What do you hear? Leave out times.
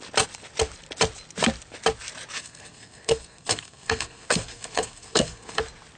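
Cold Steel Viking Battle Axe chopping into a downed log.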